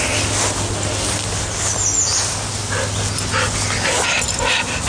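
Black Labrador panting, quick breathy strokes about four a second that start a few seconds in, after a run of play with the ball.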